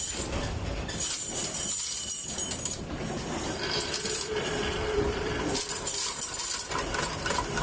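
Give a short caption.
Masses of plated steel U-hooks clattering and jingling against each other in a metal basket, partly while being spun in a drum machine, with a steady machine hum underneath. The metallic rattle is continuous and dense with small clicks.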